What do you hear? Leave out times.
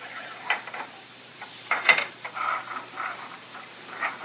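Small steel ball rolling and clicking along the plastic tracks inside a Perplexus Epic sphere maze as it is tilted. It makes short rattling rolls and scattered sharp ticks.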